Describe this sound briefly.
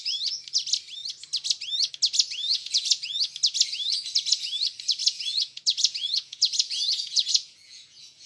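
Ciblek gunung, a prinia, singing a long, fast run of high, repeated chirps.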